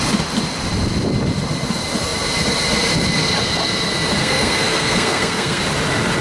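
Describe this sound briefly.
Northern Class 333 electric multiple unit running over the station pointwork.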